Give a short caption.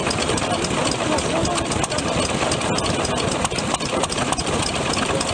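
Old single-cylinder stationary oil engines (Japanese 石油発動機) running together, a busy mix of irregular exhaust pops and mechanical clatter.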